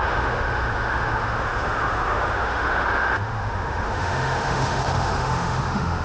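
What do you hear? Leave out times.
Steady outdoor background noise with a low rumble of road traffic or a running engine.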